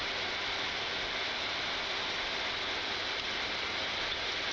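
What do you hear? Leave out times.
Steady, even rushing noise on a Boeing 747-8 flight deck, with its four GEnx-2B engines just started and running, cutting in abruptly.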